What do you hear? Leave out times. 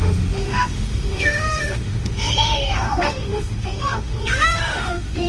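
A cat meowing over and over in short rising-and-falling cries, many of them in quick succession, over the steady low rumble of road noise inside a moving car.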